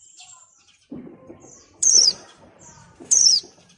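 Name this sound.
white-eye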